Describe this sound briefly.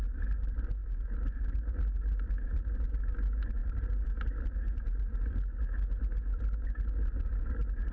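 Wind buffeting an action camera's microphone on a mountain bike climb: a steady, loud low rumble with no break.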